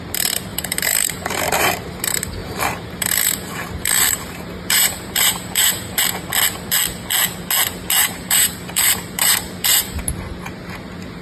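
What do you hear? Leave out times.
Socket ratchet wrench on a bicycle cassette lockring tool, unscrewing the rear cassette's lockring.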